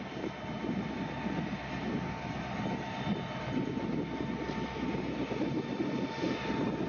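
Steady low rumble of diesel freight locomotives running, with a thin steady whine above it, mixed with wind buffeting the microphone.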